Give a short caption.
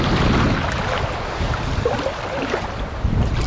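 Sea water sloshing and lapping around a waterproof camera held at the surface by a swimmer, with wind rumbling on the microphone. The level rises and falls unevenly.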